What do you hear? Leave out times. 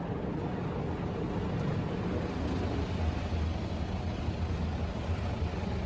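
WashTec SoftCare Prevo rollover car wash heard from inside the car: the green foam brushes scrub the bodywork while water sprays, a steady loud rush.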